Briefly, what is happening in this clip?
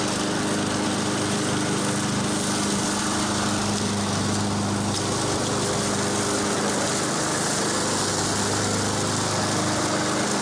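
Gas-engine walk-behind rotary lawn mower running steadily while cutting grass.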